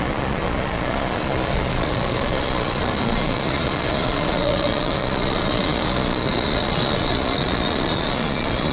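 Train running through a station with a steady rumble, joined about a second in by a high-pitched metallic squeal that holds steady and stops near the end.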